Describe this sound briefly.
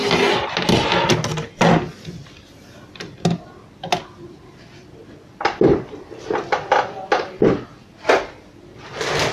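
Handling noise from a bare router circuit board and its jumper cable on a wooden desk: scattered clicks and knocks.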